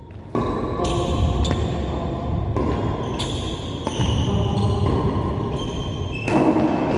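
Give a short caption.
A badminton rally: sharp racket hits on the shuttlecock and shoes squeaking on the court floor, echoing in a large hall.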